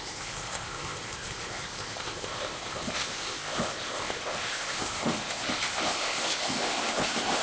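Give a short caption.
A horse's hooves splashing through a shallow creek.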